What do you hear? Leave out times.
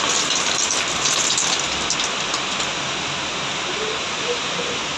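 Rain falling on trees and foliage, a steady hiss.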